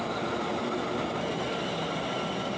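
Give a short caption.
A twelve-car South Western Railway Class 450 Desiro electric multiple unit pulling away and running past.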